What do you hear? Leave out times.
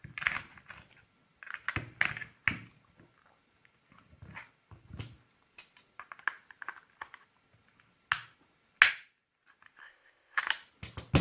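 Plastic case of a cable-modem battery pack being pried open with a plastic pry tool and pliers: irregular scraping and creaking broken by several sharp plastic cracks and snaps as the glued seam gives.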